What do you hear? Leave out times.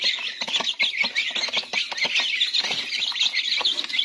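A brood of silkie chicks peeping all at once: a continuous chorus of many overlapping short, high-pitched cheeps.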